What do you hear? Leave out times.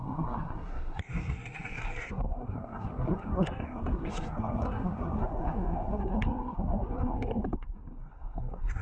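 Seawater rushing and gurgling around a GoPro as a surfboard is paddled through whitewater.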